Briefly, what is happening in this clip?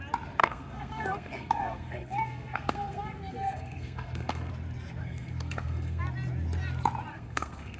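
Pickleball paddles striking the hard plastic ball back and forth in a long rally.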